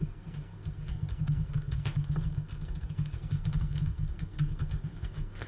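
Typing on a computer keyboard: a quick, uneven run of keystrokes that starts about a second in and stops shortly before the end.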